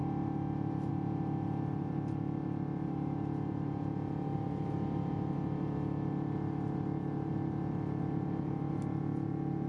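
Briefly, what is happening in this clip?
Boeing 777-200ER's GE90 turbofan engines running at climb power, heard inside the cabin from a window seat: a steady loud drone with several constant humming tones that does not change.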